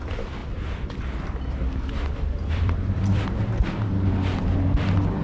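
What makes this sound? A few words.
footsteps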